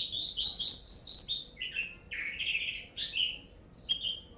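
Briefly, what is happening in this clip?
Jalak suren (pied myna) singing energetically, a near-continuous run of loud, varied chattering and whistled phrases with only brief pauses between them.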